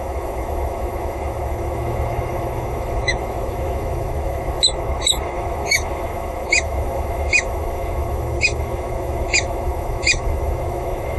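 A bird calling: a series of about ten short, sharp calls, a little under a second apart, over a steady low hum.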